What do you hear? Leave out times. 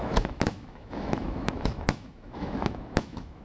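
Fireworks display: a continuous barrage of aerial shell bursts and crackle.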